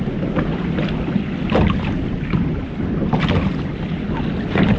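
Choppy water slapping against a small boat's hull, with wind on the microphone and a few light clicks or knocks.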